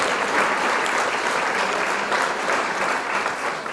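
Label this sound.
applause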